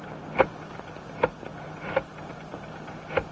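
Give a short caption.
Candlestick telephone's rotary dial being worked to place a call.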